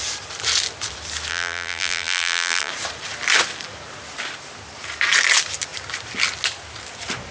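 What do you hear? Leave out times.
Husks and silk being torn off a fresh ear of sweet corn by hand: bursts of rustling and ripping.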